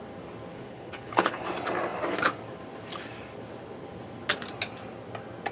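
Handling noise at a workbench: a cluster of clicks and rustling about one and a half seconds in, then a few single sharp clicks near the end.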